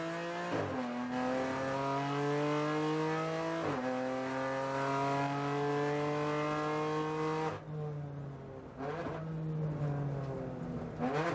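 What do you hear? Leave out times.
BMW M4 GT4 race car's twin-turbo straight-six, heard from inside the cockpit at full load. It pulls hard with quick upshifts.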